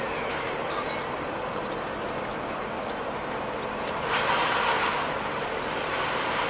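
Hot water running steadily from an outdoor wall faucet in a thin stream, getting a little louder about halfway through.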